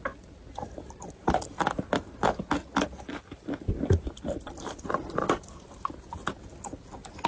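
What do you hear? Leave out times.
A person chewing and biting soft white chalk close to the microphone.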